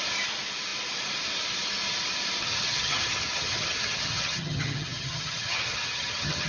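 Loud steady hissing from cattle slaughter-line equipment, with faint steady machine tones running through it. Two low thuds come about four and a half and six and a half seconds in.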